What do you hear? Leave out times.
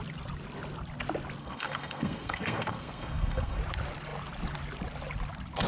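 Hollow knocks, clicks and rustling of people and gear moving about in a small hunting boat.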